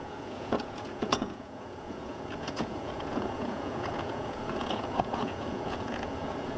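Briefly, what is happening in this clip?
A car brake pedal and its rubber gaiter being handled and test-fitted in the footwell.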